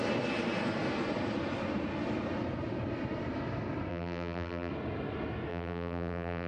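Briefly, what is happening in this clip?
Embraer E-Jet twin-engine regional airliner climbing away just after takeoff, its jet engines at takeoff power: continuous engine noise with a whine that slides down in pitch, slowly fading as the aircraft recedes.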